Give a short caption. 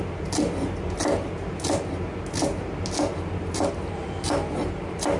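Kitchen knife chopping yardlong beans on a thick wooden chopping board.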